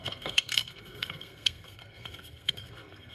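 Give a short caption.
Scattered light clicks and taps of plastic parts being handled: a plastic LED light track and its wire connectors are fitted and pressed up under a kitchen cabinet.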